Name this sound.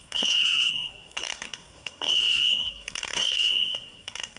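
fireworks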